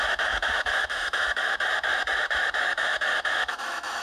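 Small portable radio used as a spirit box, sweeping through stations: a steady hiss of static cut into short chops about five times a second. Near the end the static turns quieter.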